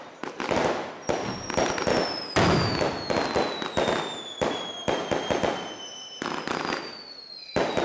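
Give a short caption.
Fireworks going off: rapid crackling bangs of firecrackers throughout.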